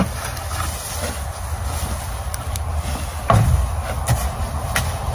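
A garden rake scraping and digging through a compost pile of wood chips and shavings, with a few sharp knocks as the tines strike, the loudest about three seconds in.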